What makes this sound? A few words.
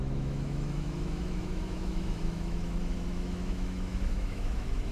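car engine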